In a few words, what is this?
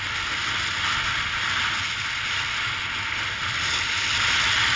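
skis on snow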